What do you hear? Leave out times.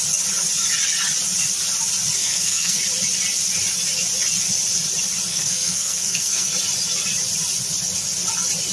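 Koi fish (climbing perch) frying in hot mustard oil in a kadai.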